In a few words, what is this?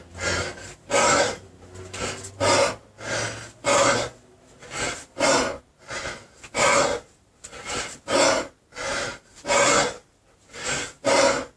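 breathing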